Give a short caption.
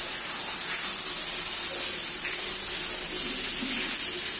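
Steady, loud spray of water from a pressure washer jet rinsing a rug, a continuous hiss.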